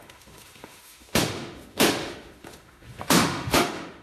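Inflated rubber balloons bursting as they are stamped on: four sharp bangs, a pair about half a second apart around one and a half seconds in, and another pair close together past three seconds.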